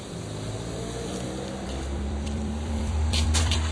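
A vehicle engine rising in pitch as it speeds up. A heavy low rumble builds from about halfway, with a few brief crackles near the end.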